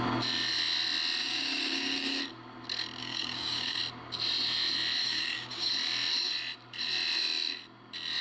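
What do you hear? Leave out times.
A turning tool cutting a spinning ash spindle on a wood lathe, a steady scraping hiss of shavings coming off the wood.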